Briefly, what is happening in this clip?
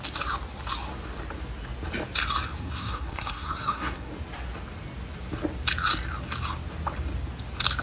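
Close-miked biting and chewing of a block of foam ice: crisp crunches come in irregular clusters.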